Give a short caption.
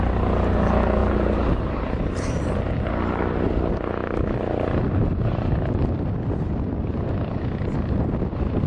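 Bell/Agusta AB-609 tiltrotor's proprotors and turboshaft engines running loud, with a steady low pulsing drone.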